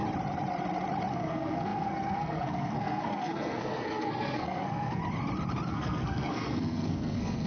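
Arrma Typhon RC buggy's electric motor and drivetrain whining under throttle, the pitch wavering and then rising from about four and a half seconds in as it speeds up, over the rush of its tyres on sand.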